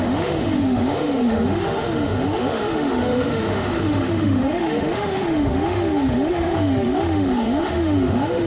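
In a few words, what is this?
motorcycle engine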